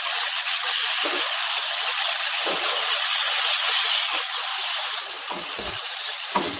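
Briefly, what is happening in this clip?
Sliced apples sizzling in a nonstick pan of melted butter and cane sugar with walnuts, turned with a wooden spoon.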